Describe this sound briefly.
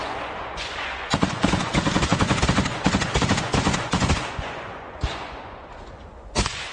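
Small-arms firefight at close range.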